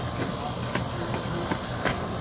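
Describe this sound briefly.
A few sharp clicks or taps over a steady background hiss.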